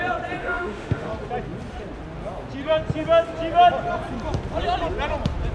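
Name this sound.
football players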